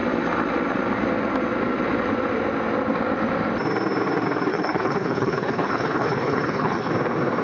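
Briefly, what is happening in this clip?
Sikorsky S-64 Air-Crane firefighting helicopter's turbines and rotor running loud and steady, with a thin high turbine whine over the roar.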